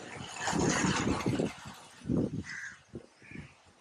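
Crows cawing a few times, with a louder rush of noise that swells about half a second in and fades before two seconds.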